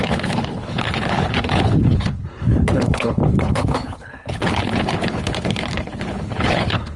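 Weber charcoal briquettes clattering as they are dropped one by one into a wire charcoal basket, a string of irregular knocks and clicks with short pauses between handfuls.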